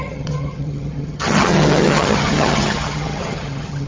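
A person jumping into a swimming pool: a big splash about one and a half seconds in, then water churning and settling.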